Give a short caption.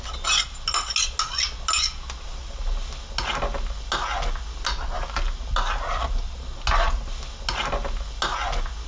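A ladle stirring a pot of boiling rice cake soup.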